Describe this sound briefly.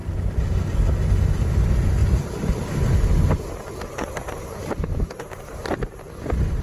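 Low road and engine rumble inside a moving truck cab, with some wind on the microphone.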